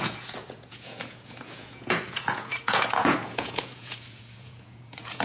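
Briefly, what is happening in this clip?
Soft-sided rolling suitcase being zipped and handled.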